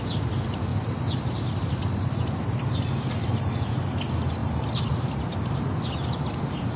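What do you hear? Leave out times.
Outdoor ambience: wind rumbling on the microphone under a steady high-pitched drone.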